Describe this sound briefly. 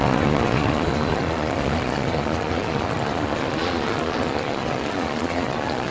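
City street noise with a red articulated bus passing close and pulling away.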